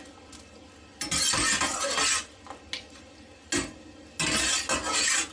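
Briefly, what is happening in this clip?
Metal pot and kitchen utensils clattering and scraping in short, irregular bursts with quiet spells between, as blanched broccoli is handled after its boiling.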